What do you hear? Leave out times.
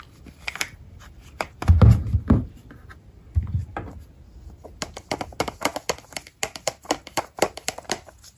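Foil wrapper of a Kinder Surprise chocolate egg being peeled off, crinkling and tearing.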